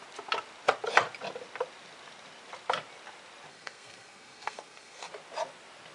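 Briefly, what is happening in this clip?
Irregular metallic knocks and clunks of an engine cylinder being worked loose from its crankcase and lifted off the piston of a Polaris 400 engine, with a tight cluster of sharp knocks early on and scattered lighter taps and scrapes after.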